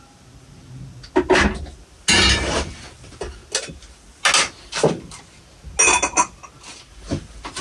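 Kitchen clatter while making pour-over coffee: about six separate knocks and clinks of a mug, a small coffee container and a filter dripper being handled and set down on the counter.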